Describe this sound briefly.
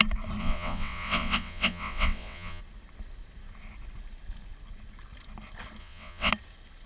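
Kayak paddling on the sea: paddle blades dipping and splashing, water sloshing against the plastic sit-on-top kayak, with frequent sharp ticks and splashes.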